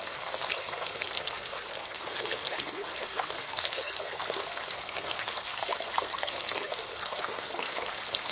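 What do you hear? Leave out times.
Shallow stream running over pebbles and rocks: a steady, even trickling and splashing of water.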